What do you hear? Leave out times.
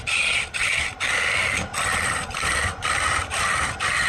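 Gouge cutting a spinning cedar log on a wood lathe: a rasping scrape as shavings peel off.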